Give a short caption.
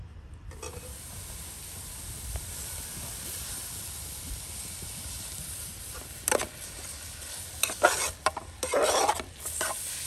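Chopped onions frying in a pot over a wood fire.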